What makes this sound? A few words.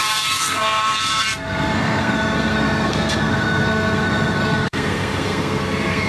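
wood shaper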